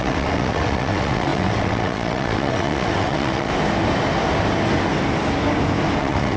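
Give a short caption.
Kalmar 45-ton heavy forklift's diesel engine running steadily while it carries a load, in a loud, constant forge-shop din with a low hum.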